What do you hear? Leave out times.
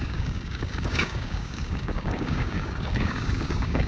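Wind buffeting the microphone, a steady low rumble, with irregular short knocks and crunches scattered through it.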